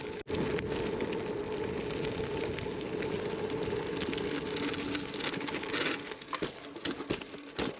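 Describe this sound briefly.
Gravel bike rolling over a rough dirt-and-gravel track: tyre crunch and bike rattle as a steady noise, with a steady hum underneath.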